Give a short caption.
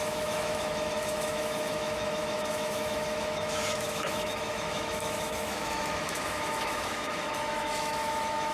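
Jones & Shipman 1311 external cylindrical grinder running under power.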